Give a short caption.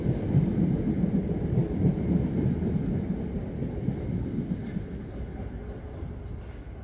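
Southeastern Class 465 Networker electric multiple unit pulling away: its traction motors whine in a rising pitch as it picks up speed, and its wheels clack over the rail joints. The sound builds as the coaches pass, peaks.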